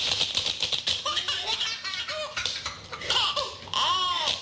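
A baby laughing in repeated quick bursts, with a longer high squeal near the end.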